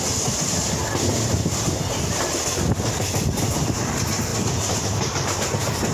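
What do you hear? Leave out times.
Train running at speed, heard from on board: a steady rumble of wheels on rail with clickety-clack and rushing air.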